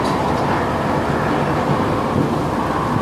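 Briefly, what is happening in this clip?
Strong storm wind blowing in a steady rush, with a few faint scattered ticks and rattles.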